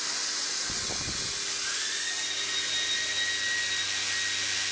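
Thread rolling machine and its vibratory bowl feeder running: a loud, steady hiss of machinery. There is a low thump about half a second in. About one and a half seconds in, a whine rises and then holds steady over a low hum.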